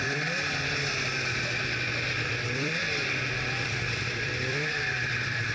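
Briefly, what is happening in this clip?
2002 Blade Striker 600 snowmobile's two-stroke engine running at low speed.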